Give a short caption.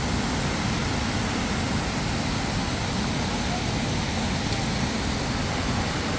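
Steady rushing of a fast alpine mountain stream below a waterfall: an even, unbroken noise of water.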